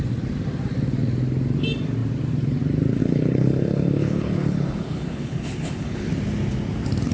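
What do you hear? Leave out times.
Road traffic heard from a vehicle driving through narrow city streets: a steady engine hum and road rumble, with motorcycles passing.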